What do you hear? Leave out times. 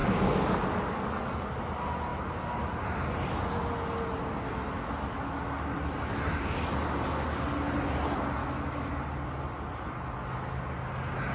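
Highway traffic: a steady wash of tyre and engine noise from cars and trucks, swelling as individual vehicles pass close by several times.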